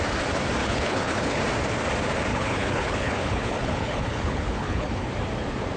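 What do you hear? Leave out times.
Ocean surf.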